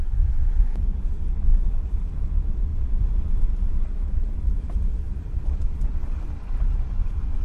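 Steady low rumble of a Jeep driving slowly over a dirt track, engine and tyre noise heard from inside the cab.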